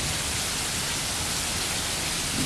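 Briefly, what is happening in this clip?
Steady rain hissing, with low rumbles coming and going.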